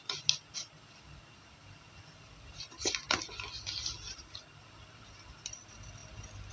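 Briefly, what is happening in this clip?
Scissors snipping through paper: short, crisp snips in small clusters with quiet gaps between.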